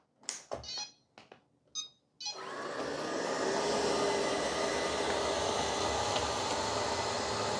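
ILIFE V3s Pro robot vacuum being switched on: a few short clicks and a brief beep, then about two and a half seconds in its suction motor and brushes start, rising for a moment and then running steadily.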